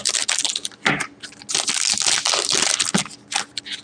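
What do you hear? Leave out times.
Foil wrappers of Panini Prizm trading-card packs crinkling and tearing as they are handled and ripped open by hand.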